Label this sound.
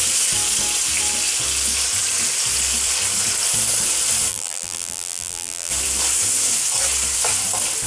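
frying onions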